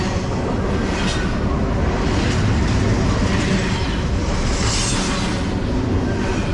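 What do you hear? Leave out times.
Freight train passing a few metres away: a steady, loud rumble of steel wheels on the rails, broken by a run of repeated clacks as the cars roll by.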